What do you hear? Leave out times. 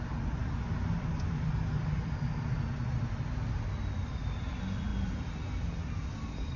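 Car driving on city streets: a steady low rumble of engine and tyre noise.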